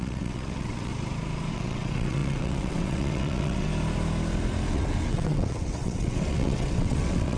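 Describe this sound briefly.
KTM Duke 200 BS6's single-cylinder engine accelerating from low speed through the gears, rising in pitch several times between upshifts and growing louder as the bike picks up speed.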